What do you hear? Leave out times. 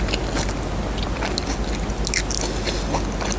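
A person eating by hand: chewing and biting mouthfuls of fried rice, corned beef and salted egg, and biting into whole okra pods, with many short crisp crunches and clicks scattered through and a few soft low thumps.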